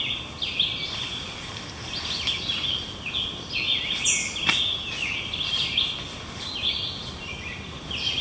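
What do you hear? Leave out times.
Woodland songbirds singing, a dense run of short chirps and trills that carries on throughout.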